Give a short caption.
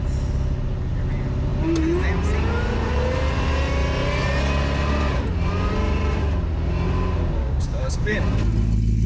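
Supercharged Oldsmobile Cutlass engine accelerating hard, its pitch climbing again and again as it pulls through the gears.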